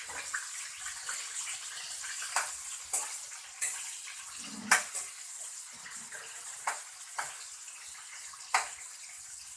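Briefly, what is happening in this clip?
Kitchen work: water running at a sink while a vegetable is rinsed, with scattered sharp clicks and clanks of utensils and cookware and knocks on a cutting board. The running-water hiss thins out as the clicks take over.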